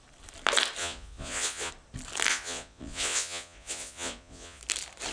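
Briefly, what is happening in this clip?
Crunchy slime studded with small beads being stretched, folded and kneaded by hand, giving a dense run of sharp crackles and pops.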